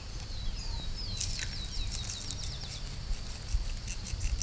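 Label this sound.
bird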